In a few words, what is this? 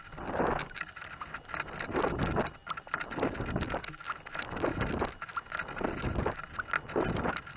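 wind noise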